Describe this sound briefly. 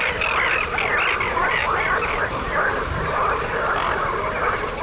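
A dense, continuous chorus of many overlapping short animal calls from a wetland.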